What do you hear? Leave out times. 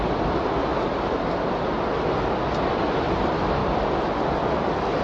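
Steady, even rushing noise with no rise and fall, like constant surf or pink noise: the masking bed of a subliminal audio track.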